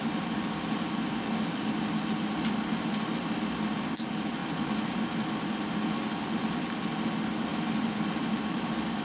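A small metal hook working the sealing ball out of a plastic ink cartridge's fill port, making a few sharp clicks, the loudest about four seconds in. A steady low room hum runs underneath.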